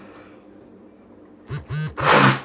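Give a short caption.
A man breathes hard against the burn of an extremely hot Trinidad Scorpion chilli. A hard breath out comes with a couple of light knocks.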